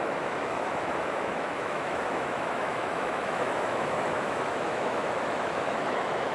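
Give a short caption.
Ocean surf breaking and washing on a sandy, rocky beach.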